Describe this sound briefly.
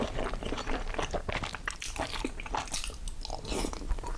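Close-up eating sounds: biting into and chewing large pan-fried stuffed buns, with many short sharp crackles and wet chewing.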